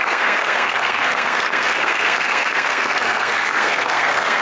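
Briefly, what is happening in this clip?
Audience applauding.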